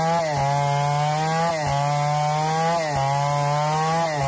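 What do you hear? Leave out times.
New West 707 two-stroke chainsaw with a 36-inch Oregon bar ripping a log lengthwise into a plank under load.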